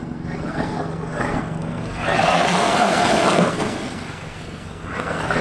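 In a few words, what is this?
RC truck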